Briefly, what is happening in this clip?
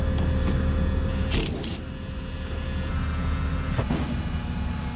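Forklift engine running with a steady hum while its lift works.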